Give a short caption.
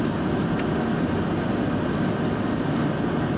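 Steady loud roar of a Boeing 737-700's CFM56 turbofan engines and rushing air, heard inside the passenger cabin during the climb after takeoff.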